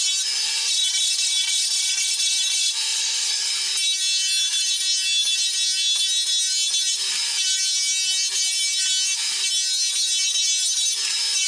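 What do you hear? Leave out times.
Drum floor sander running with a steady high-pitched whine as it sands old Douglas fir floorboards.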